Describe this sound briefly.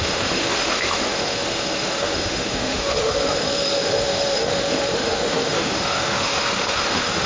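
Vacuum cleaner running steadily as its hose nozzle sucks dust off the base of a disassembled upright vacuum, with a constant motor whine over the rush of air.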